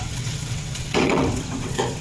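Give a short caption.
Chopped garlic, ginger and green chilli sizzling in oil in a nonstick frying pan.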